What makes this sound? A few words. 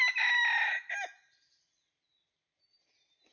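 rooster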